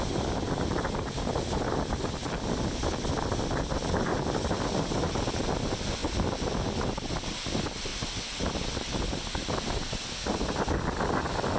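Strong wind buffeting the microphone: a loud, fluttering rush of noise, heaviest in the low end, that eases briefly twice in the second half.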